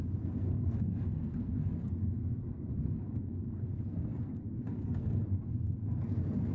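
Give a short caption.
Ford Transit minibus driving, heard from inside the cabin: a steady low rumble of engine and road noise that swells and eases a little.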